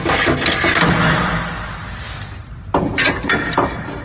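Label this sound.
hand tools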